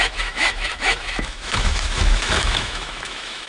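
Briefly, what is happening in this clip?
Hand saw cutting through a fallen log on the forest floor, with fast back-and-forth rasping strokes in several runs and short pauses between them.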